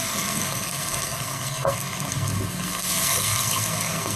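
Chopped onions, tomatoes and green chillies sizzling in oil in a non-stick kadai as a wooden spatula stirs them, with one sharp tap a little under two seconds in. The tomato masala is being sautéed down until its raw taste goes.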